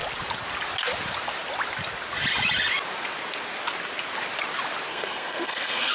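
Outdoor lakeside ambience of small waves lapping. A single sharp click comes about a second in, and there are two short rustles, at about two and a half and six seconds.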